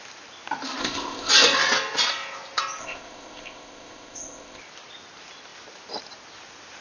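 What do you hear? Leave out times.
Cleaver knocking on a wooden chopping board: single slow cuts through sausages.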